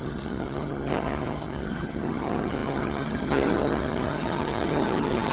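A subway train approaching along the tunnel into the station: a steady rumble that grows louder partway through, with a few sharp clicks from the wheels and a faint whine coming in near the end.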